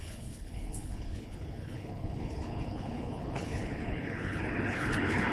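A car approaching along the road, its road noise swelling steadily and loudest near the end as it draws close.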